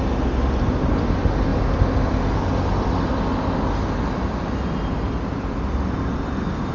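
A car driving, heard from a microphone on its roof: a steady rumble of engine and road noise mixed with wind on the microphone.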